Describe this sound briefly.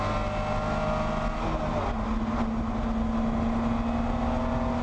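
BMW E30 race car's inline-six engine running hard under racing load, its pitch climbing slowly and shifting with changes of speed and gear, over steady wind and road noise.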